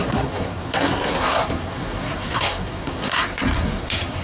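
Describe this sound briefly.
Soft, scattered clicks, knocks and rustles of plastic squeeze bottles of acrylic paint being handled: one bottle put down and another picked up from the table.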